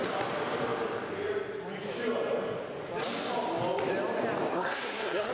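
Rattan swords striking shield and armour in SCA heavy-combat sparring: about four sharp cracks a second or so apart, each echoing off the hard walls of the court.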